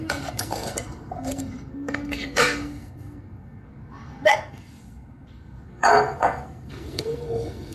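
Glass bowl and ceramic plate clinking and knocking together as the bowl is turned upside down to unmould a set agar-agar jelly: a string of sharp clinks, the loudest about two and a half seconds in, with more around four and a half and six seconds.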